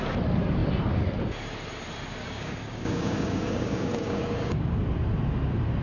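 Turboprop airliner noise in short clips cut together, changing abruptly every second or two: engine noise on the apron with a steady whine in one stretch, then the engine drone heard from the cabin in flight.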